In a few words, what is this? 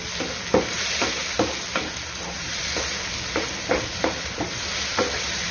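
frying food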